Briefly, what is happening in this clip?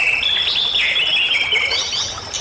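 Bali myna singing without a break: fast runs of chattering notes, harsh squawks and short whistles.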